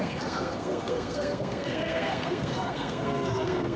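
People's voices over a small-sided football match, with thuds of the football being kicked.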